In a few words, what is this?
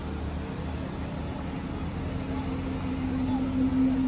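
excavator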